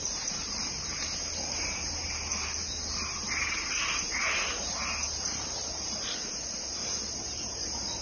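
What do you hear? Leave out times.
Dense, steady chorus of crickets and other night insects, a shrill high-pitched hiss that never lets up.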